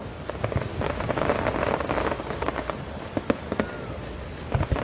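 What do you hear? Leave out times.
Aerial fireworks bursting and crackling in quick succession, the volleys swelling and easing in waves, with a few sharper single bangs standing out.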